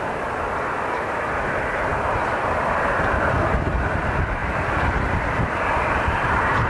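Airliner engines: a steady roar that slowly grows louder, as from an aircraft drawing nearer or spooling up.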